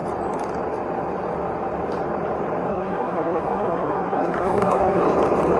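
Steady outdoor street noise at a night-time intersection, picked up by a police body camera's microphone, growing slightly louder over the last couple of seconds.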